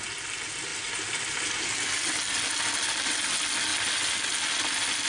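Chopped onion sizzling in hot oil in a frying pan. The sizzle grows louder over the first couple of seconds, then holds steady.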